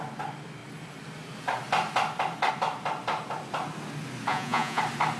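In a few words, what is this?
clicks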